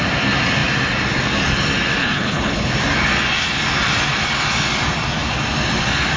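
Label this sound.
aircraft engine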